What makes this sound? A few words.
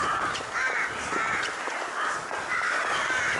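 crow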